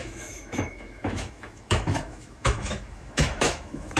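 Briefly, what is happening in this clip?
Footsteps climbing a short indoor staircase.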